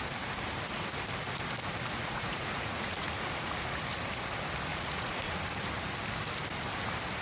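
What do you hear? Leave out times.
Gentle, steady rain falling on a lawn and puddled pavement: an even hiss dotted with the sharp ticks of single drops.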